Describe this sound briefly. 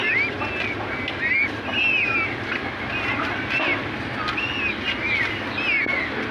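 Young peafowl chicks peeping: a steady run of short, high chirps.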